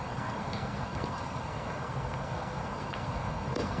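Outdoor ballfield ambience, then near the end a single sharp crack as a pitched baseball reaches home plate.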